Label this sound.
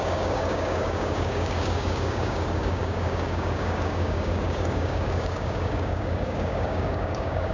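ship engine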